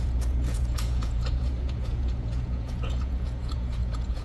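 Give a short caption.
A person biting into and chewing a crispy fried taro egg roll (chả giò khoai môn), with irregular crunches over a steady low hum.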